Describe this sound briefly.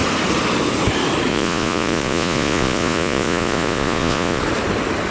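Steady rush of flowing river water, an even noise without rhythm.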